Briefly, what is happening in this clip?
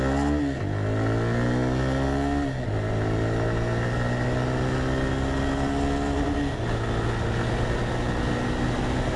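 TVS Raider 125's single-cylinder engine under full-throttle acceleration in Eco mode. The revs climb and drop back with each upshift.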